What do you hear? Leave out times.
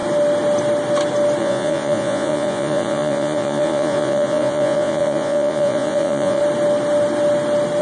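Steady cabin noise of an Embraer Phenom 100 twin-turbofan jet in flight: rushing airflow and engine drone, with one steady tone over the rush.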